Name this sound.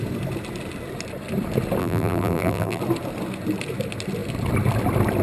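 scuba bubbles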